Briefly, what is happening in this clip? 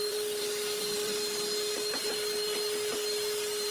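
A machine running steadily with a constant humming tone.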